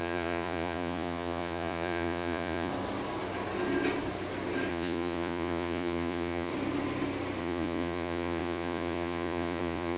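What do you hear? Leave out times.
Car engine idling steadily while hooked up to an engine diagnostic stand.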